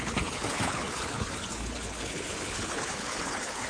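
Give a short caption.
A Jeep Wrangler fording a shallow creek: water swishing and splashing around its tyres as it pushes through, over the low running of its engine. Wind rumbles on the microphone now and then.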